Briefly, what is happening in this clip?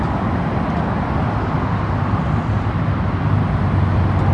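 Jet engine rumble of a Boeing 737-800 climbing out after take-off.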